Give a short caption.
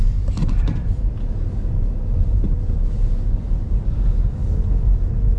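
Car driving slowly, heard from inside the cabin: a steady low rumble of engine and tyres.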